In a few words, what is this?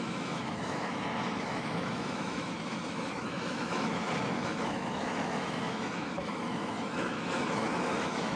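gas torch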